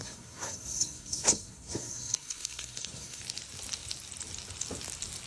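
Breaded pork tenderloin cutlets shallow-frying in oil on a flat-top griddle: a steady sizzle full of crackling pops, with one sharper pop about one and a half seconds in.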